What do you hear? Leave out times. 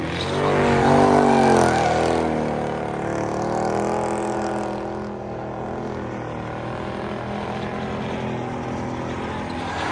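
Car engine revving hard as a car slides and spins, its pitch climbing and dropping repeatedly, with tyres squealing.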